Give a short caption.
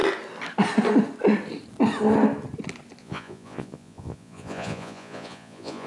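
A young man laughing and coughing in a fit.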